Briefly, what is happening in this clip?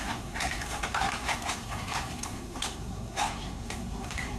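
Scattered, irregular light taps and clicks on a hardwood floor from a baby's hands patting the boards and handling small snack crackers.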